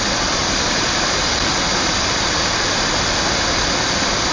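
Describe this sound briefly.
Steady rush of a small stream's flowing water, the only sound at the bank.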